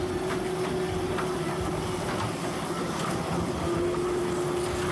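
Small kiddie ride train running along its track, with a steady hum that drops out for a couple of seconds midway and then returns, and a few light clicks.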